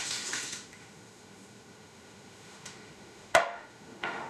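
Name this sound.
pouring liquid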